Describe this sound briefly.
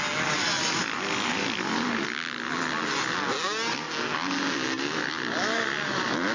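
Several motocross bikes racing, their engines revving up and dropping back over and over as they change gear, overlapping throughout.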